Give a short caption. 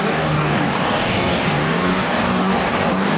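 Several speedway stockcar engines running together, their pitch wavering up and down.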